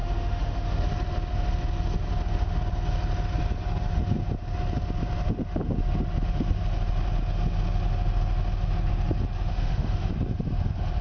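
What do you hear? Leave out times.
2M62 diesel locomotive of a DTL1 suburban train running under way with its coaches, its two-stroke diesel engines giving a loud, steady drone.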